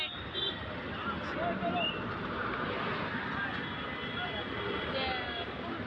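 Busy road traffic: engines of buses, trucks and motorcycles running and passing close by, with people's voices over it, loudest in the first half-second. A thin steady high tone sounds over the traffic in the last couple of seconds.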